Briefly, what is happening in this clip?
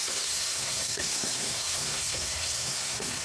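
Cubes of seasoned tempeh sizzling in hot oil in a wok as more cubes are tipped in.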